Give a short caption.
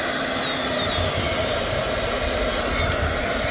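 Handheld craft heat gun blowing steadily, a continuous fan-and-hot-air hiss, as it melts the petals of a fabric flower. A few short bird chirps come through over it.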